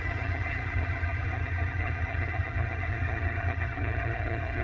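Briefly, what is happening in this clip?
Suzuki ATV engine running at a steady speed while towing a loaded sled, a loud constant drone with no change in pitch.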